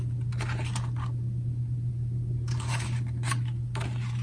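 Pages of a K-pop album photobook being flipped by hand: a few short papery swishes and rustles, in clusters about a second in, near three seconds and just after four seconds, over a steady low hum.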